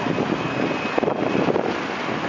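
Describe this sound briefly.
Road traffic noise from a jammed multi-lane road: a steady rumble of many car and truck engines idling and creeping forward.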